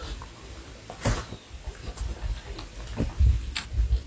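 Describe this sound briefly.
Close-up eating sounds of a man chewing rice and smoked pork with his mouth: irregular wet smacks and clicks of lips and tongue.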